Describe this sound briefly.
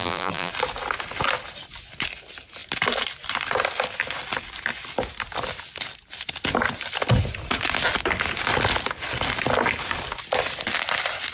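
Blocks of dyed gym chalk crushed and crumbled between the fingers: irregular crisp cracks and crunches over a soft, powdery crumbling.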